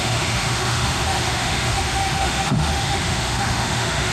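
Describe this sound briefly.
Handheld hair dryer running steadily as it blow-dries wet hair being pulled straight with a brush.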